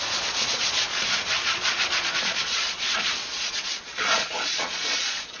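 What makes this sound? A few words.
scrubbing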